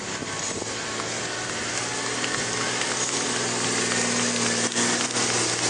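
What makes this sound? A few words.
monster truck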